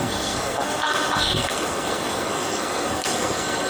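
Soft, irregular hoofbeats of a horse moving over dirt arena footing, with a few faint clicks.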